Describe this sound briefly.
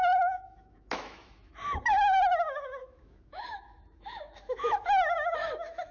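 A young woman laughing hard in repeated high-pitched fits.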